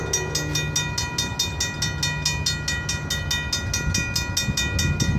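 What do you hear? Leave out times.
Two RACO mechanical crossing bells ringing steadily throughout, while an approaching Amtrak diesel locomotive sounds its horn in the grade-crossing pattern: long, long, short.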